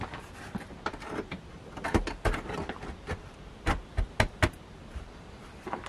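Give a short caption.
Scattered wooden knocks and clacks as a wooden oven door is handled and fitted against a brick oven's opening.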